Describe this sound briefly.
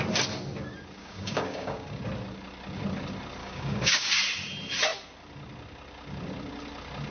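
An old dump truck's engine runs steadily while its bed is tipped and a load of dirt slides out, with scattered knocks and clunks.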